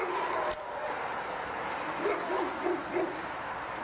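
Dogs barking: a drawn-out yelp at the start, then a quick run of about five short barks a couple of seconds in.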